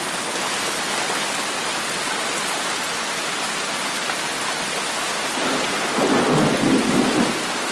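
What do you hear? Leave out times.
Steady rain falling.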